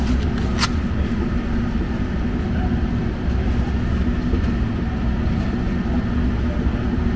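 Steady low mechanical hum of a furnace blower running, with a single sharp click about half a second in.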